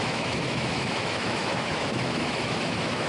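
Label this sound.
surf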